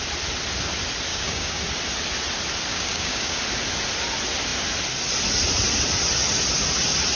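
Torrential rain pouring down in a steady hiss, a cloudburst dropping over an inch in ten minutes. It grows louder and hissier about five seconds in.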